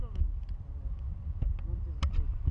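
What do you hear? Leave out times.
Wind from the flight buffeting the camera microphone on a tandem paraglider: a steady low rumble with scattered sharp clicks.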